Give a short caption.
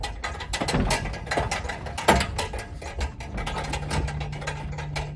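Knocks and clanks of climbing an aluminium extension ladder and fitting a metal farm implement onto an all-thread rod against corrugated metal barn siding.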